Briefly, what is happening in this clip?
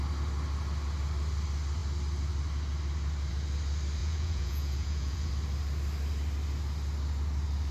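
Road traffic with transit buses and cars moving, under a steady, heavy low rumble.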